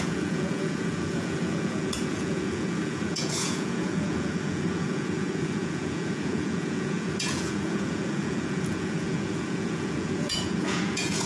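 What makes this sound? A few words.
spatula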